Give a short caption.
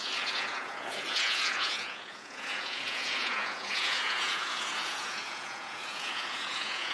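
Aerosol can of Great Stuff expanding polyurethane foam hissing as the foam is squirted out in beads, the hiss swelling and fading as the flow changes.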